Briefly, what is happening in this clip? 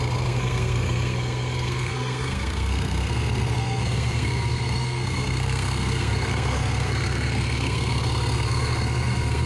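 Diesel tractor engine running steadily as a tractor works mired in deep mud.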